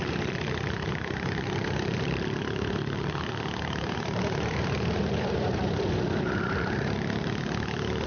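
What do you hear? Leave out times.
Go-kart engine running steadily as the kart drives around the track.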